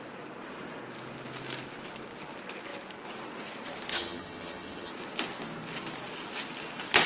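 Crinkling and crackling of a shiny metallic-foil gift bag being handled and pulled open, with a few sharp crackles, the loudest near the end.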